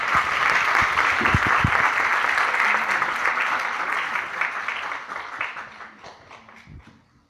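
Auditorium audience applauding. The clapping breaks out suddenly, stays full for about six seconds, then thins out and fades away near the end, with a couple of low thumps about one and a half seconds in.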